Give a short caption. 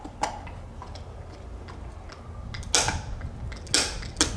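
A dog gnawing on a bone.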